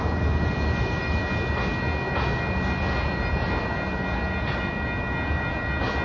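Steady low rumble of a Union Pacific freight train running through a road grade crossing, with the crossing's warning bell giving a steady high ringing tone over it.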